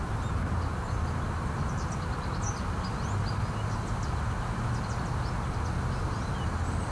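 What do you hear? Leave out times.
Nature ambience in two parts.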